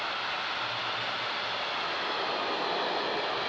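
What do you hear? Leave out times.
A long freight train of gas tank wagons rolling past at speed, with steady wheel-on-rail noise.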